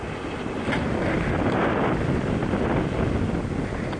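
Rushing air buffeting a camera microphone in paraglider flight, swelling about a second in and staying strong through the middle. A single sharp click comes just before the swell.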